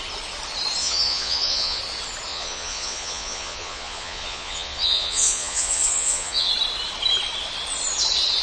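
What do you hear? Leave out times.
Small birds chirping.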